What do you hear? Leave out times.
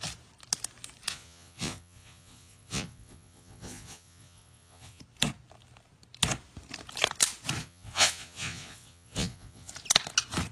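Thick foamy slime being kneaded, squeezed and stretched by hand, giving off a string of irregular crackles, pops and soft tearing sounds.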